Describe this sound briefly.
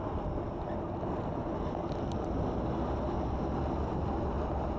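Wind rushing over the microphone, mixed with road noise while riding along a street.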